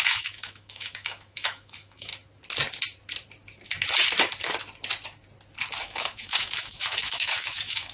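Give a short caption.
A Pokémon trading card booster pack's foil wrapper being torn open and crinkled by hand, in irregular bursts of tearing and rustling.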